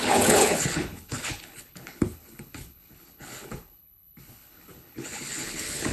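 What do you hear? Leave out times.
Cardboard carton and packing being handled as a boxed lawn mower is unpacked: rustling, scraping and knocking in irregular bursts.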